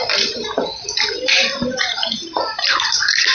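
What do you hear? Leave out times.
Close-up eating sounds: wet chewing and lip-smacking while buras rice cake is eaten by hand, with scattered small clicks and the rustle of the banana-leaf wrapper as pieces are torn off.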